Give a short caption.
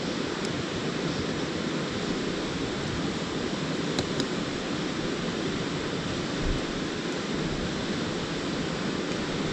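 Steady rushing of a river flowing over stones.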